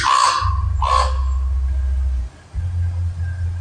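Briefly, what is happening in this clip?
Ravens calling: a series of about nine short, harsh calls, some coming in quick pairs or clusters.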